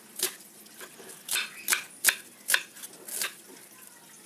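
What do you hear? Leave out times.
Kitchen knife slicing an onion on a wooden cutting board: irregular runs of sharp knocks as the blade hits the board.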